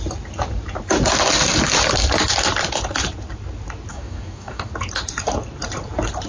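Plastic candy bag crinkling and rustling as it is handled, for about two seconds starting half a second in, then only faint scattered rustles and clicks.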